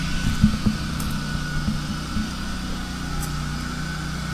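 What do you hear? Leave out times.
Riding lawnmower engine running steadily in the background.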